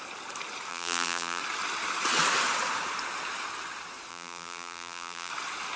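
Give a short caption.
Sea waves breaking on a beach.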